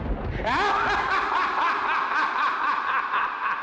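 A low thunder rumble dies away, and under a second in a drawn-out laugh begins: a run of quick, evenly spaced 'ha' pulses, about five a second, that carries on to the end, a horror-style laugh laid over the lightning logo.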